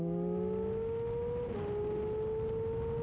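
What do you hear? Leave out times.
2005 Honda CBR600RR's inline-four engine, heard from a camera on the bike.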